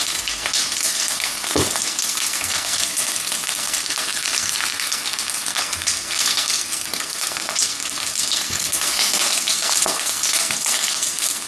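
Chicken wings and chopped garlic sizzling and crackling in hot olive oil in a sauté pan, with a knock about two seconds in and small clicks as metal tongs lift the wings out of the pan.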